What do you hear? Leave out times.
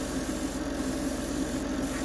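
Steady motor hum of a spray booth's extraction fan.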